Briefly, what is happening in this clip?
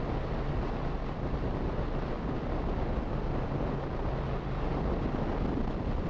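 Triumph Speed Twin 1200's parallel-twin engine running steadily while the motorcycle is ridden, mixed with wind buffeting the microphone.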